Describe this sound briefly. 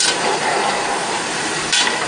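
Popcorn popping in an electric popcorn popper.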